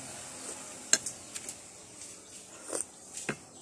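Several short, sharp clicks of utensils against dishes during a meal. The loudest is about a second in, and three more come close together near the end.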